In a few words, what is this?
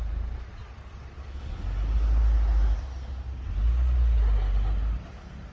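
heavy machinery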